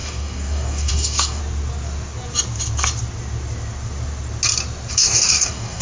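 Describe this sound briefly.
Scattered clicks and scrapes of handling as a soldering iron stand is set down on a table and the soldering iron is slid into its coiled metal spring holder.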